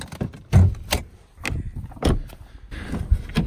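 A string of knocks and clicks as a 2004 Mercedes-Benz E320's door and hood release are worked to pop the hood, the loudest a thump about half a second in.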